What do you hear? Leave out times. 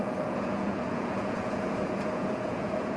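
Steady engine drone and road noise inside a Daewoo bus cruising on an expressway, with a few faint whining tones.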